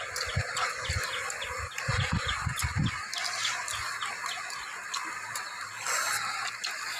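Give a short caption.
Cooked river snails being eaten by hand.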